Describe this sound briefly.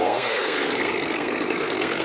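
Small two-stroke top-handle chainsaw, a Holzfforma G111 (a Chinese clone of the Stihl MS200T), being revved.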